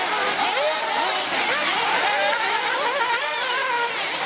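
Several 1/8-scale nitro RC buggies' small two-stroke glow engines revving up and down together, each pitch rising and falling as the cars accelerate and brake around the track.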